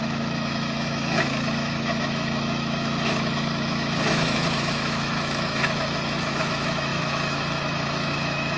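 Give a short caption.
Walk-behind two-wheel tractor's small petrol engine running steadily under load, driving a BladeRunner 60 brush-mower deck through dense weeds and vines.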